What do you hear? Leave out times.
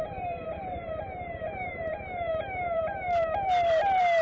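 Siren yelping.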